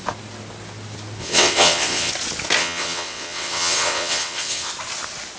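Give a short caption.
Compound bow shot.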